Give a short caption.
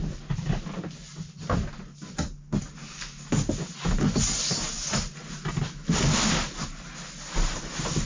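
A large cardboard shipping box with a fat-tire e-bike inside being tipped over by hand: cardboard scraping and rubbing.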